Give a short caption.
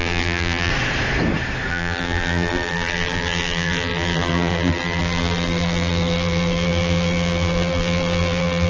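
Electric go-kart driven hard, heard from onboard: the motor's whine slowly rising and falling in pitch with speed over a steady rush of tyre and wind noise.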